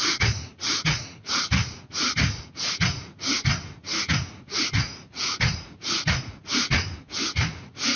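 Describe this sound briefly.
A man's rhythmic yogic breathing exercise.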